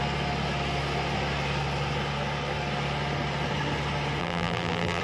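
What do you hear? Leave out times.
Diesel tractor engines working hard under load as a stuck Mahindra 575 DI is pulled through deep mud.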